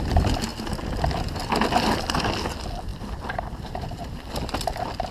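Mountain bike rattling down a rocky trail: tyres crunching over stones and the bike clattering, with many small clicks and knocks over a low steady rumble.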